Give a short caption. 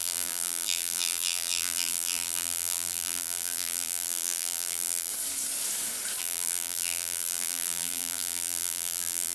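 Steady rain falling as an even, unbroken hiss of water.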